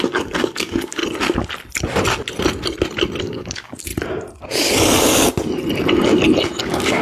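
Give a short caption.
A man eating ramen close to the microphone: several long, loud slurps of noodles, with wet chewing and crunching in between.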